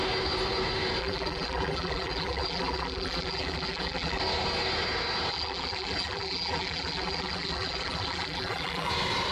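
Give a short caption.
Jet engines of a Boeing 747 freighter running as it taxis onto the runway: a steady roar with a high, constant whine over it.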